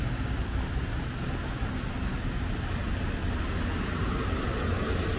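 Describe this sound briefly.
Steady rain with car traffic passing on a wet road, a constant low rumble under the hiss of the rain.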